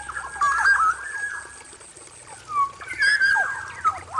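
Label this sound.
oriole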